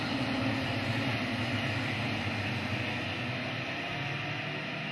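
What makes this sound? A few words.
racing kart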